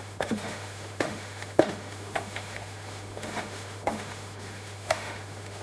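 Gloved hands kneading and tossing a mass of grated raw potato and cheese in a stainless steel pan: irregular wet rustling and squishing, with scattered sharp clicks against the pan. A steady low hum runs underneath.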